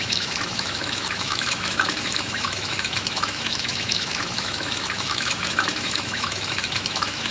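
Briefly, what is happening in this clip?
A thin stream of water pouring steadily from a miniature hand pump's spout into a plastic half-pipe channel and trickling into wet sand.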